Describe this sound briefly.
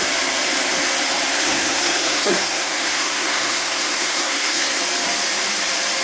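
iRobot Roomba robot vacuum running, a steady whirring hiss from its vacuum motor and brushes on a tiled floor, with one sharp knock late on.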